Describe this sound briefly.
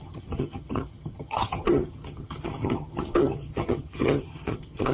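Freezer frost being bitten and chewed close to the microphone.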